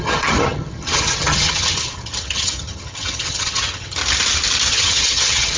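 Handling and rummaging while a new paintbrush is fetched: a sharp knock about half a second in, then irregular rustling and crinkling, as of plastic packaging.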